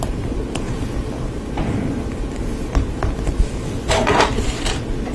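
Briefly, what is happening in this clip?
Plastic Lego Technic parts clicking and clattering as they are handled and pressed onto a gearbox assembly: scattered single clicks.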